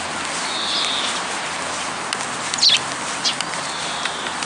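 Small birds chirping in short high calls, the loudest about three seconds in, over a steady outdoor hiss, with a couple of sharp clicks.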